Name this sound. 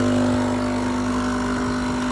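coffee machine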